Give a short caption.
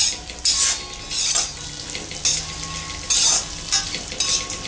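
Slotted metal spatula stirring and scraping chopped cashews, almonds and pistachios around a metal kadhai as they lightly roast in a little hot ghee.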